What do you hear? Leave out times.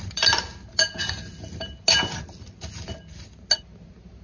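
A spoon stirring chopped potato, capsicum and onion in a glass mixing bowl: soft rustling of the vegetables, and irregular sharp clinks as the spoon knocks against the glass, which rings briefly after each knock.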